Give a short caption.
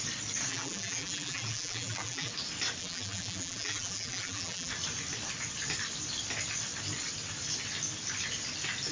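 Oil sizzling and bubbling steadily around a whole egg-coated fermented tilapia frying in a shallow pan, with scattered sharp pops and crackles.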